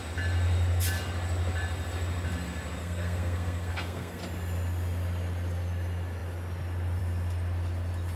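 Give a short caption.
Passenger train moving through a station.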